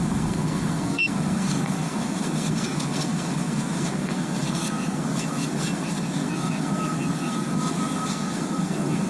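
Garrett Pro-Pointer pinpointer giving a single short beep about a second in, then, from about four and a half seconds in, a run of pulsed beeps at roughly three to four a second, which pauses and starts again near the end: it is signalling a buried metal target that the detectorist takes for a quarter. A fainter steady lower tone sounds alongside the pulsed beeps, over a low steady background rumble.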